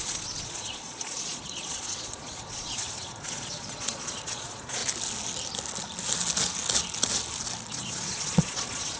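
Rustling and crinkling of thin plastic gloves and cotton wool as a knife blade is wiped with alcohol, over a steady hiss of insects chirping outdoors.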